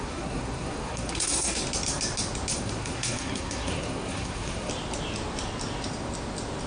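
Mechanical kitchen timer being twisted to 15 minutes. A quick run of ratcheting clicks comes about one and a half seconds in, then slower clicks, then faint, even ticking as the timer counts down.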